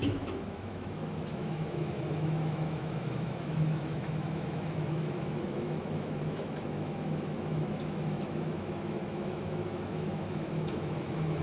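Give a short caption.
Schindler hydraulic elevator in travel, heard from inside the car: a steady mechanical hum from the hydraulic drive.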